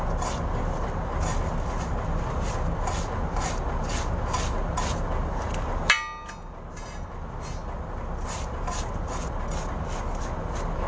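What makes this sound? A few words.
scrubbing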